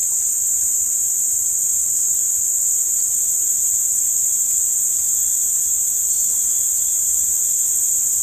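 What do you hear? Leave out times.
Forest insects keeping up a steady, high-pitched chorus.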